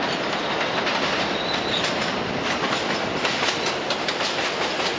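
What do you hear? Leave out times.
New York City Subway 7 train arriving and running past close by, its wheels clacking rapidly over rail joints and growing louder as it nears.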